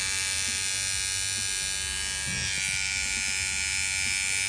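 Wahl cordless trimmer with its small shaver head fitted, running with a steady electric buzz. About halfway through its sound changes, taking on a higher whine, as the shaver head is held against the palm.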